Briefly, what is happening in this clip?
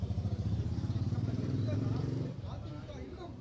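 A motor vehicle engine runs close to the microphones with a low, fast pulse.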